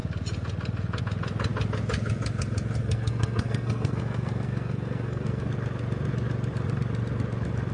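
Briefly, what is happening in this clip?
Motor vehicle engine running steadily.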